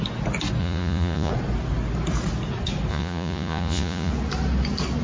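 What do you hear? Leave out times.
Metal spoon and chopsticks clinking against an earthenware soup pot and dishes while eating. Scattered clinks.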